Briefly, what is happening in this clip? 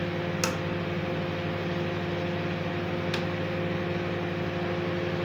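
Microwave oven running, a steady electrical hum.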